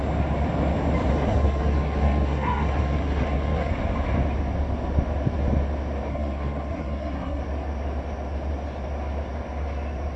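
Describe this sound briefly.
A pair of EMD SD40-2 diesel-electric locomotives, running light with their 16-cylinder two-stroke engines, approaches and passes.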